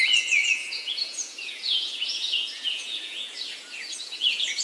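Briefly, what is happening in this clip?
A chorus of songbirds chirping and trilling.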